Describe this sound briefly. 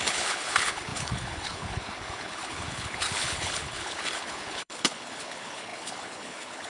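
Shallow rocky stream running steadily, with several sharp snaps and rustles of leafy plant stems being handled and cut with a machete.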